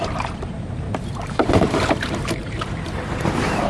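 Red plastic bucket dipped into a pond and filled, water splashing and sloshing, loudest about one and a half seconds in.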